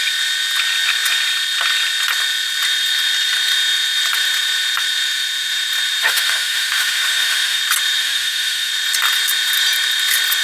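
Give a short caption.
A steady high-pitched electrical whine with hiss, with scattered faint clicks and taps from small parts being handled on the bench.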